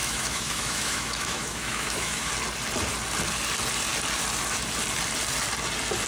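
Chopped beef, onion and tomato frying in a nonstick skillet, sizzling steadily while being stirred with a spoon.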